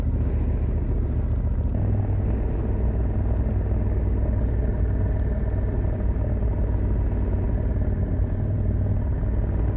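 Motorcycle engine running steadily while riding, mixed with wind and road noise; the engine note shifts slightly about one and a half seconds in.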